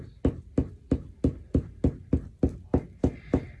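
Steady, evenly spaced tapping on paper, about three taps a second, while a paper cutout is glued down.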